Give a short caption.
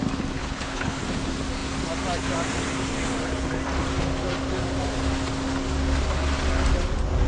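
Skis sliding over packed snow with wind buffeting a helmet-mounted camera microphone, over a steady low hum.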